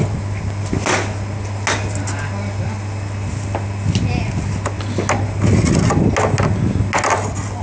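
Golf club striking a ball off a driving-range mat: a sharp click about a second in, then a second sharp click under a second later. Fainter clicks and low voices follow near the end.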